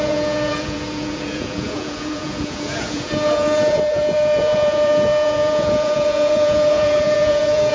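C.R. Onsrud Panel Pro twin-head CNC router running with a steady pitched whine. About three and a half seconds in it grows louder as a second, higher tone joins, then eases near the end.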